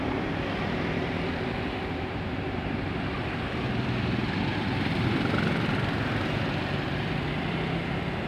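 Motor scooter and motorcycle engines passing along a street over a steady hiss, loudest about five and a half seconds in as one rides close by.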